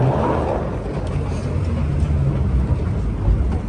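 A steady low rumble, as inside a moving vehicle, with a louder rushing noise in the first second.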